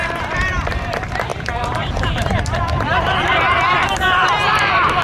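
Several voices shouting and cheering at once at a football goal celebration, loudest about three to four seconds in, with a few sharp claps among them.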